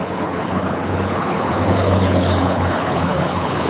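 Steady outdoor urban background noise with a low rumble that swells a little about two seconds in.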